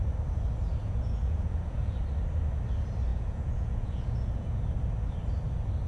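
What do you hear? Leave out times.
A steady low rumble fills the background.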